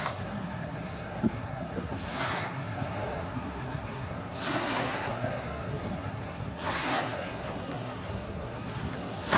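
Small ripples lapping onto a sandy riverbank in soft hissy swells about every two and a half seconds, over a steady low motor hum.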